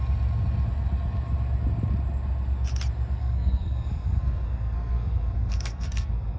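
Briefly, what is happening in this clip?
Low steady rumble of an approaching freight train's diesel locomotives.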